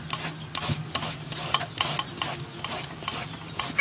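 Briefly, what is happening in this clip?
Hand shredder rasping down a peeled green papaya in quick repeated strokes, the shreds falling into an aluminium basin.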